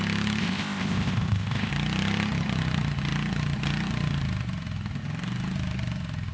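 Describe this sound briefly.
Harley-Davidson VFD 1200cc V-twin engine driving a Dolmar Type C two-man chainsaw through a fir trunk.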